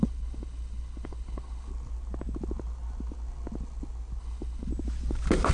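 Handling noise from a hand-held camera: soft, irregular low knocks and rubs over a steady low hum, with a few louder bumps near the end.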